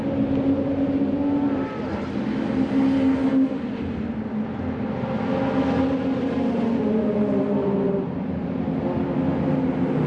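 Racing cars' engines at full throttle as several cars pass one after another, their notes overlapping with no gap between cars. The pitches rise and fall as each car approaches, shifts gear and goes by.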